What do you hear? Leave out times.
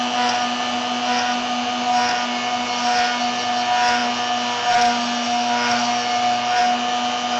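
RotoZip spinning a stack of Dremel sanding drums on a quarter-inch bolt, driven up and down by a DIY CNC machine as an improvised oscillating spindle sander, with a steady motor whine as the drums sand a hardwood clock gear between its teeth.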